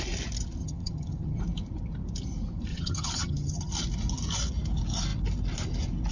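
A person chewing crispy French fries: faint, scattered crunches and mouth sounds.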